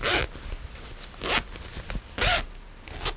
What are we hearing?
Sound effects > Human sounds and actions
This is me undoing the long zip of a dress. I recorded it with my Pixel 9 phone using the voice recorder app. I struggle to find a realistic zip sound for a dress so I made one.